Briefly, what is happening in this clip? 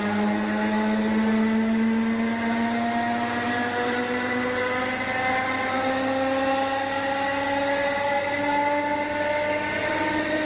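British Rail Class 319 electric multiple unit's traction motors whining loudly as the train accelerates away from a station, several tones climbing steadily in pitch.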